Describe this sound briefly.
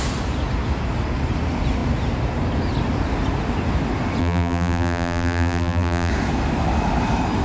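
Steady low rumbling background noise.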